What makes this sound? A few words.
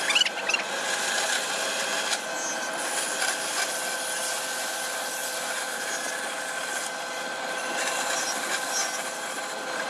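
band saw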